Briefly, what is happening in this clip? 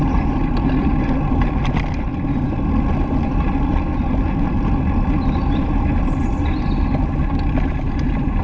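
Steady low rumble of wind and ride vibration picked up by a bicycle-mounted GoPro action camera rolling along a gravel forest track.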